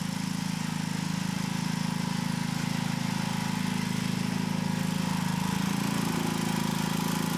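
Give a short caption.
Sears ST16 garden tractor's engine running steadily while plowing, its pitch dipping briefly a few times.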